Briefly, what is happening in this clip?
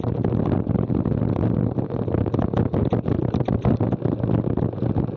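Mountain bike descending rocky singletrack: tyres crunching over loose stones, with the bike rattling in a constant stream of small knocks, and wind on the microphone.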